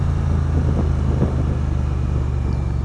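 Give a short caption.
Triumph Street Twin 900's parallel-twin engine running steadily while the bike is ridden along a road.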